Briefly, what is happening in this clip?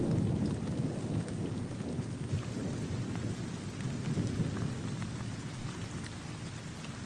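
Steady rain with low rolls of thunder.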